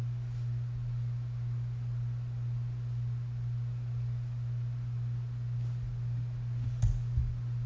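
Steady low-pitched hum at one unchanging pitch, with a single sharp click about six and a half seconds in and a soft low knock just after.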